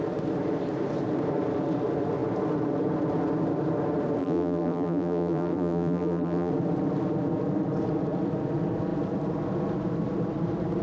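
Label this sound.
engine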